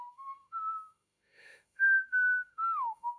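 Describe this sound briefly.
A person whistling a tune: a string of short, clear notes that step up and down, some sliding downward.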